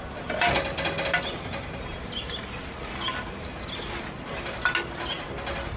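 An exhaust muffler being twisted and worked off its pipe: a ringing metal clank about half a second in, then lighter clinks and scrapes of metal on metal.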